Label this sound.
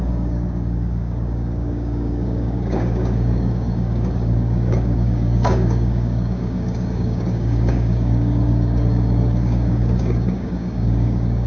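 excavator engine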